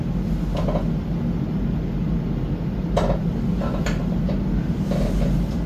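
Steady low hum of room noise, with a few soft knocks and rustles about half a second in and again around three to five and a half seconds in as the organist shifts at the Electone console and on its bench.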